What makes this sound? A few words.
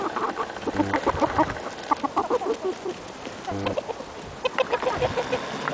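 chicken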